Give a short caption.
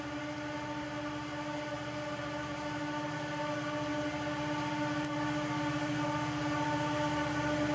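Diesel-electric freight locomotives working uphill under load, approaching: a steady engine drone with a constant, unwavering whine on top that grows gradually louder as the train nears.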